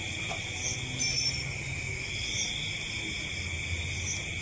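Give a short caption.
A faint, steady chorus of night insects trilling on several high pitches, with regular pulsing calls above. Over it come a few soft clicks and rustles of hands tying string around a plastic-wrapped soil ball on a branch.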